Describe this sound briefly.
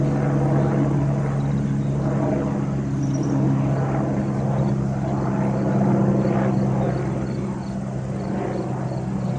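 Airbus H125 single-turbine helicopter flying over high overhead: a steady low hum of several tones from its rotor and engine.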